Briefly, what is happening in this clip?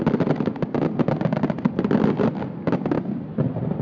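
Dense aerial fireworks barrage: a rapid, continuous crackle of many small bursts, mixed with heavier booms of bursting shells.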